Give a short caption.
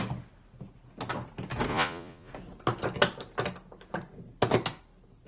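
Wooden toy train cars and wooden track pieces clacking and rattling as they are handled and pushed along the track: irregular runs of knocks and clicks with short pauses.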